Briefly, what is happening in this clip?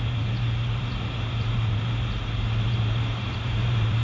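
Steady low hum under faint, even outdoor background noise at a golf tee.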